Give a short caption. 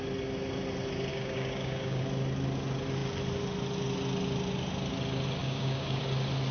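Lawn mower's small petrol engine running at a steady speed while mowing.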